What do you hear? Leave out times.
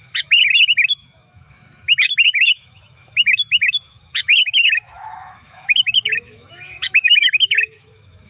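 Sooty-headed bulbul (kutilang) giving noisy, chattering calls.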